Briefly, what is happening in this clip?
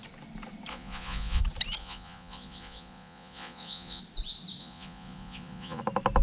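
Chestnut-vented nuthatch at its nest hole: many short high chirping calls, with several bursts of rapid tapping and scattered dull knocks as its bill works mud at the entrance of the nest.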